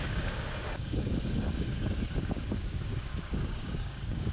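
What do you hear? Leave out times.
Toyota Hilux 2.8 D4D ute driving on a dirt track, heard from outside the body: a steady low rumble of tyres and running gear.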